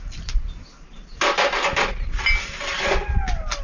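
Metal dishes and a pot clinking and scraping as they are handled and washed by hand, with several sharp clinks near the start and bursts of clatter later on.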